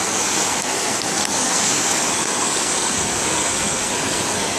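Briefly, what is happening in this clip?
River rapids rushing over rocks, a steady, even wash of water.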